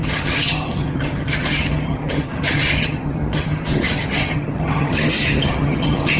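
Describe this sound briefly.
A kitchen knife chopping onion, tomato and coriander on a plastic cutting board: irregular taps of the blade on the board.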